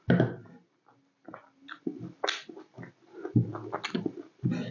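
Close-miked chewing and lip-smacking of a person eating rice and besan-fried vegetables by hand: irregular wet mouth smacks and short clicks, several a second.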